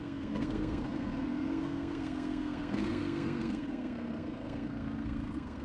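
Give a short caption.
Dirt bike engine running as it is ridden along a dirt singletrack, its pitch rising and falling with the throttle. A few sharp knocks and clatter from the bike are mixed in.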